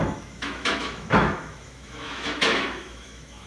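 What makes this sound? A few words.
cat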